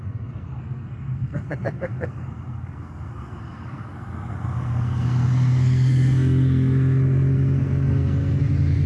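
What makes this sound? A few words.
car engines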